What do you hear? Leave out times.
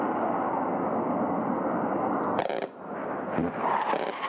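Military jet flying low past, its engine noise loud and continuous, with a sweeping rise and fall in tone as it passes.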